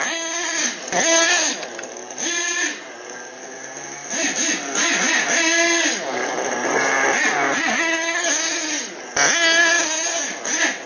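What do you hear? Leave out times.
HPI Savage X 4.6 nitro monster truck's small two-stroke glow-fuel engine revving in repeated short blips, each rising and falling in pitch and dropping back between throttle stabs. It is on its fourth tank of break-in, with the needles left at the factory flush setting rather than leaned out.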